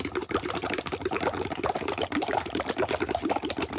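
Air blown through a drinking straw into a cup of water and dish soap: a steady, rapid bubbling gurgle as the foam builds up over the rim. It starts just after the beginning and stops near the end.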